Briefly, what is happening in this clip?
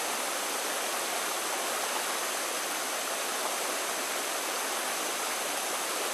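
Shallow rocky stream running steadily over and between stones in small riffles, an even rushing water sound that does not change.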